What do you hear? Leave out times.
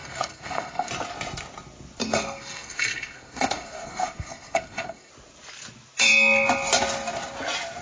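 Stainless steel skimmer and spoon scraping and clinking against a steel plate and bowl as fried bhajis are shifted, in irregular knocks with short metallic ringing.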